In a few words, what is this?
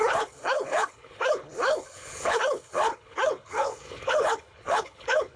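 dog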